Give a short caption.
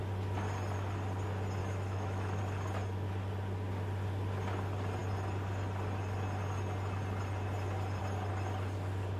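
Truck-mounted borewell drilling rig running while drilling: its engine and air compressor drone steadily.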